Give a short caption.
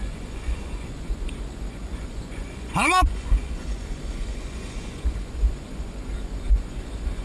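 Wind buffeting a body-worn camera's microphone in gusts.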